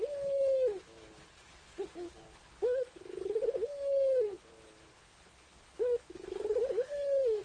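Puter pelung, a domestic Barbary (ringneck) dove, cooing three times, about three seconds apart. Each coo is a short note, then a rolling trill, then a long held note that falls away at the end. Steady rain hisses underneath.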